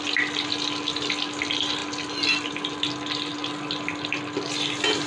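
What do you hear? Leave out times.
Spice powder sizzling and crackling in hot oil in a steel kadai, with now and then the scrape and clink of a spatula stirring it, over a steady low hum.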